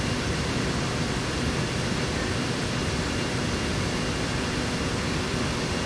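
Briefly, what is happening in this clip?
Steady rushing noise of fans or machinery, with a faint steady high tone in it.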